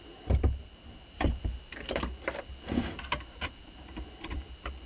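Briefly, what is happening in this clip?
Steel hand tools, a screwdriver and a thin pick, clicking, tapping and scraping against the metal housing of a washing-machine motor during reassembly. The taps and clinks are irregular, with a few louder knocks.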